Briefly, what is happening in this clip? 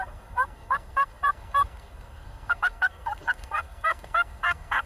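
Turkey yelping.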